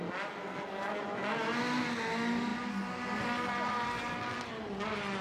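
Two small cars launching off a drag-strip start line and accelerating hard away, their engines revving up with rising pitch and a gear change about four and a half seconds in.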